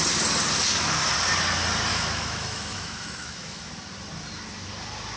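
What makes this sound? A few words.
vehicle engine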